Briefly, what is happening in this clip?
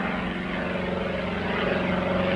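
Piper PA-28-181 Archer II's four-cylinder Lycoming O-360 engine and propeller, climbing out after takeoff.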